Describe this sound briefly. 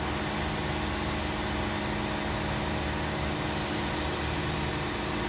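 Pressure washer blasting a water jet onto metal-mesh air-conditioner filters to wash out caked dust.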